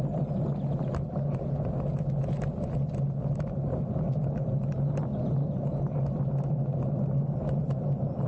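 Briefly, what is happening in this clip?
Gravel bike tyres rolling on a paved road: a steady rumble with a low hum, and scattered small ticks from grit and bumps.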